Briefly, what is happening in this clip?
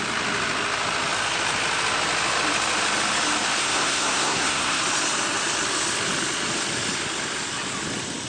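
Ursus C-4011 tractor's four-cylinder diesel engine running steadily under load.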